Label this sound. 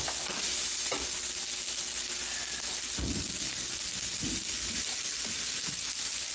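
frying onions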